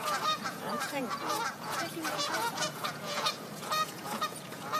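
A flock of waterfowl honking: many short, overlapping calls.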